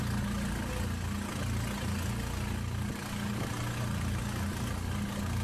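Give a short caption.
An engine running steadily at an even speed, with no revving or change in pace.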